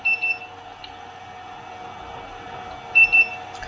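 Handheld infrared thermometer beeping twice, about three seconds apart, each time a short high double chirp, as it is triggered to read the surface temperature.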